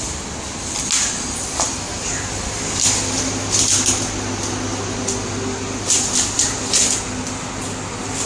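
Footsteps scuffing on a gritty, debris-strewn concrete floor, with scattered sharp clicks, over a steady low hum.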